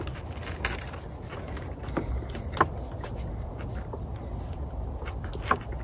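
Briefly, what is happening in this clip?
Scattered small clicks and light crunches, about half a dozen.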